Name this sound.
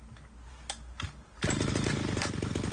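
brush cutter engine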